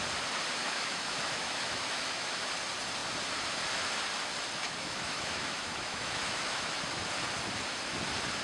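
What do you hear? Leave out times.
Heavy storm downpour: a loud, steady rush of rain, with gusts of wind buffeting the microphone now and then.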